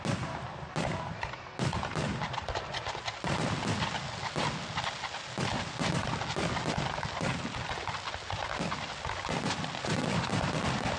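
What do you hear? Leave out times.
Fireworks display.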